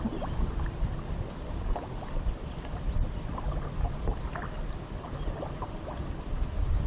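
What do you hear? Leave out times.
Water lapping against a bass boat's hull, with wind rumbling on the microphone and a few small knocks on the deck.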